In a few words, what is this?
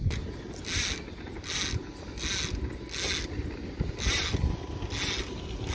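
fishing reel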